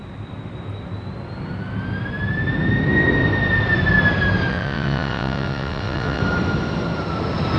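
Qantas Airbus A330-202 jet airliner on final approach to land, its engines at approach power: a jet whine and rumble that swell from about one and a half seconds in, with a whistling tone that rises and then slowly sinks in pitch as it passes. A burst of rushing noise comes near the end.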